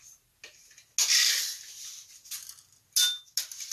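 Sharp handling clicks and a short rasping rush as a steel tape measure is pulled out against a glass chandelier, with a sharp clink that rings briefly about three seconds in.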